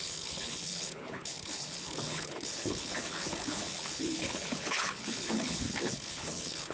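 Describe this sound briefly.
Conventional fishing reel being cranked steadily, a continuous mechanical whirring and clicking, as a hooked lingcod is reeled up from deep water on a jig.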